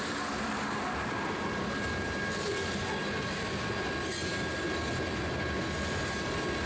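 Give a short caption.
Two-bay covered hopper cars of a freight train rolling past, a steady rumble of steel wheels on rail with scattered clicking over the rail joints. A thin high-pitched squeal holds steady underneath.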